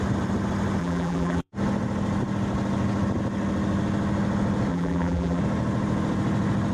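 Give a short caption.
Outrigger fishing boat's inboard engine running steadily underway, a constant drone with a strong low hum.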